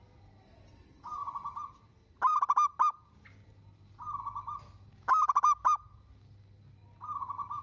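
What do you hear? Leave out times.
Zebra dove (perkutut) cooing.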